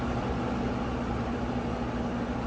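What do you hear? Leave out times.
Electric fan's motor and blades running, with a steady low hum, their speed set by a home-built TRIAC phase-control speed controller.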